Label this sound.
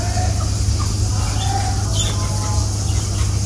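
chukar partridge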